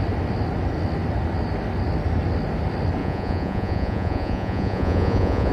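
Distant Frecciarossa high-speed electric train moving slowly over the station tracks: a steady low rumble and hiss that grows a little louder about four and a half seconds in.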